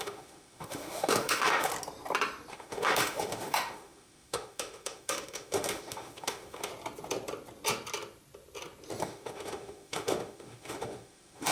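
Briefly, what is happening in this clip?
Intermittent small clicks, taps and rustles of hands handling and fitting a USB wall receptacle and its wires, with scattered sharper knocks of plastic and metal.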